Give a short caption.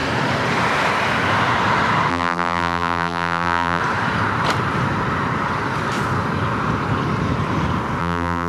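Steady road noise from a vehicle driving along a city road, tyres and wind on the move.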